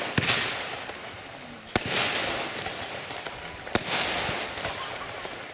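Panda 'Transformer' fireworks cake (compound battery of about 200 g net explosive mass) firing, one shot about every two seconds. Each shot is a sharp bang followed by a second or so of hissing crackle as the stars burn out; there are four bangs.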